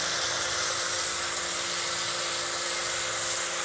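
Kärcher electric pressure washer running steadily, its motor and pump giving a constant hum, while a foam cannon on the wand sprays with a continuous hiss.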